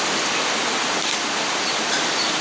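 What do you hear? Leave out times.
Steady rushing background noise, with a few light crackles from a small clear plastic bag being opened and a feather pulled out of it.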